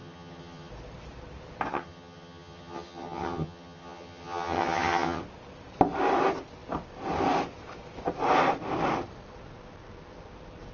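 A knife scraping packed casting sand in a wooden moulding flask, and the flask being handled on a wooden table: a series of short scraping and rubbing noises, with a sharp knock about five and a half seconds in.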